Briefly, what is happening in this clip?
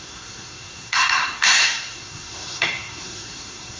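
Cookware clatter as chopped onions in oil are handled and stirred in a non-stick pot with a spatula.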